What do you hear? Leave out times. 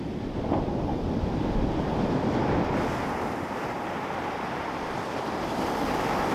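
Ocean surf breaking on a beach.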